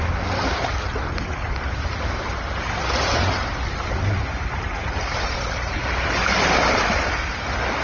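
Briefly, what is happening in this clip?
Small sea waves washing onto a pebble beach, swelling and fading several times.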